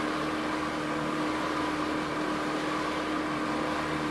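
Boat engine running at a steady pitch, a constant hum over a wash of noise.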